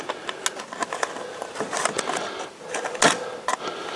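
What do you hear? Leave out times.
Aluminium foil pie plates being handled and folded together, crinkling and crackling.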